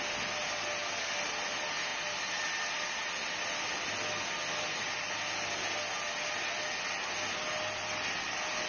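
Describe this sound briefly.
Handheld electric angle grinder running steadily against the edge of a granite slab, with a high, even whine.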